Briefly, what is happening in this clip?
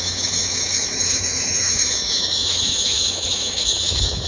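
Laser marking machine working through a long marking job: a steady, high-pitched hiss.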